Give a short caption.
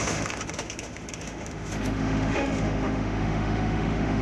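Excavator-mounted hydraulic log splitter forcing its blade through wood rounds over a steady engine drone, the wood cracking and splintering in bursts a couple of times.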